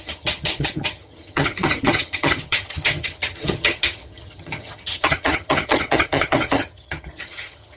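Rapid crackling and rustling in several bursts as a sheet of upholstery foam is pulled and pressed over a sofa arm packed with old rag stuffing.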